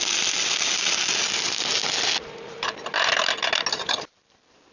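Stick-welding arc burning a 3/32-inch 7018 electrode, a steady crackling sizzle that cuts off about two and a half seconds in as the arc is broken. A burst of short, sharp crackles and scrapes follows about a second later, then it goes quiet.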